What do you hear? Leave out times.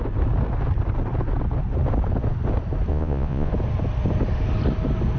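Wind buffeting the microphone and road and traffic noise while riding a BMW C-Evolution electric maxi-scooter, with no engine note. Thin whines rise in pitch a few times as the scooter speeds up.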